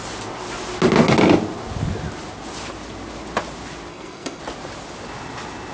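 Kitchen items being handled on a counter: a quick cluster of clicks and rattles about a second in, then a single click and a few light taps.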